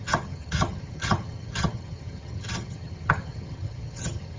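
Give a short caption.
Kitchen knife slicing shallots on a wooden cutting board.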